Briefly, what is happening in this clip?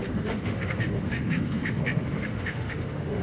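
Mallards quacking and Canada geese honking.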